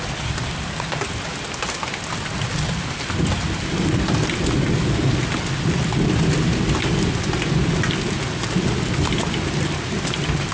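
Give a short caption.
Steady rain during a thunderstorm.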